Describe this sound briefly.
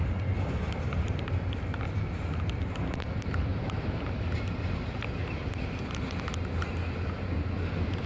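Double-stack intermodal freight cars rolling past: a steady rumble of steel wheels on rail, with scattered sharp clicks.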